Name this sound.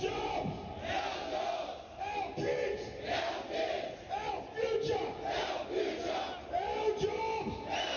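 chanting group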